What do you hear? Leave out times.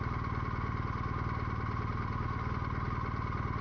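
BMW R1250GS motorcycle's boxer twin engine running at a steady, unchanging note, loud and even throughout.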